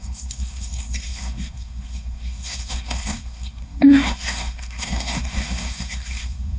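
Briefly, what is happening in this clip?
A diaper's fastening tabs being pulled open.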